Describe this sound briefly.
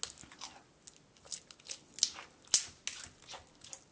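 Plastic spoon stirring clear glue and activator in a glass bowl as the mix thickens into sticky slime: irregular sticky clicks and taps.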